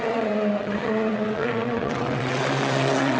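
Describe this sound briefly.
Rally cars driving past at speed on tarmac.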